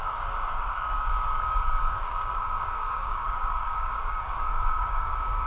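Airbus A320neo's Pratt & Whitney PW1100G geared turbofans running at low taxi power: a steady high whine over a low rumble, the whine beginning to rise slightly near the end.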